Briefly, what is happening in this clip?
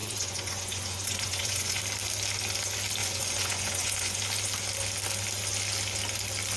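Oil sizzling steadily in a steel frying pan as wet, soaked mung and moth beans cook with potato and onion, over a constant low hum.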